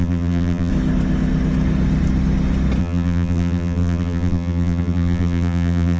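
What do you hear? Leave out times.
Turbocharged VW Gol engine running at a steady cruise, heard from inside the cabin as an even, unchanging drone.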